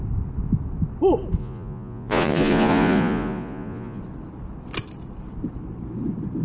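A short shouted call, then about a second later a single loud shotgun shot that rings on and fades over about a second. Near the end comes one sharp click as the break-action shotgun is opened.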